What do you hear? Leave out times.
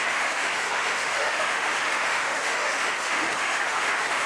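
Theatre audience applauding: dense, steady clapping from many hands that holds at an even level throughout.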